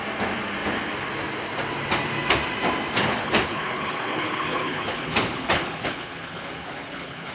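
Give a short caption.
Class 323 electric multiple unit pulling away, its traction motors whining in several pitches that climb in steps as it accelerates.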